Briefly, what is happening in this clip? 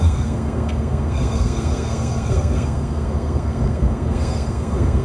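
AN-8800 series diesel railcar running along the line, heard from inside the cab: a steady low rumble of engine and wheels on the rails.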